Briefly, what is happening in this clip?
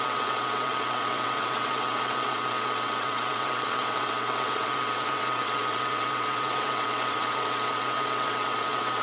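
Milling machine spindle running steadily with a small drill bit in its chuck, a constant high whine over a lower motor hum.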